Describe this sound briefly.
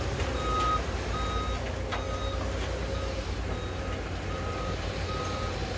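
Heavy diesel earthmoving machinery running steadily.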